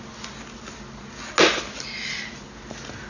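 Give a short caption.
A cardboard box's packing tape being cut open with a small hand tool: light scratching and small clicks.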